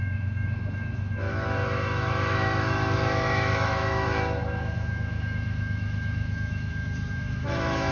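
Diesel locomotive's multi-chime air horn sounding a long blast of about three seconds, then a second blast starting about a second before the end, over a steady low rumble.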